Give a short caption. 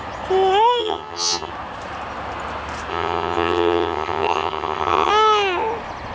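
Rattlesnake rattling: a steady, unbroken dry buzz that holds without a break, the snake's defensive warning.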